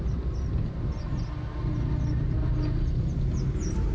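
A vehicle engine on the road: a steady low hum that grows fuller about two seconds in, with short high chirps repeating over it.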